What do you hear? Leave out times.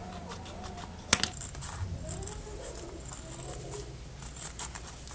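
Steel scissors cutting up an old leather wallet: scattered sharp snips and clicks of the blades closing.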